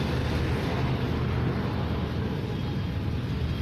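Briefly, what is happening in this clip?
Steady road traffic noise from vehicles passing on the adjacent street, with a low engine rumble.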